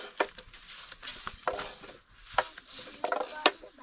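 Thin wooden rolling pin knocking against a round wooden board as flatbread dough is rolled out, with about five sharp, irregular taps.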